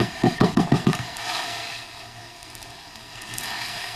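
Clear acrylic stamping block knocking lightly against the paper and work surface. About seven quick taps come in the first second, then only faint room hiss.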